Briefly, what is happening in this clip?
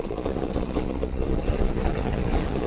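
Mountain bike descending a rough, rocky trail: the tyres rumble and crunch over stones while the bike rattles and clatters with many sharp knocks.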